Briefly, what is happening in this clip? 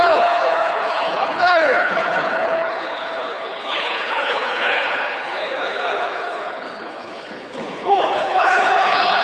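Voices calling out across a large, echoing gym during an indoor children's football match. A futsal ball is kicked and bounces on the wooden floor, heard as scattered sharp knocks.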